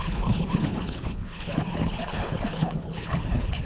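Shimano SLX baitcasting reel being cranked to reel in a hooked bass, a steady low run of the gears with small scattered ticks.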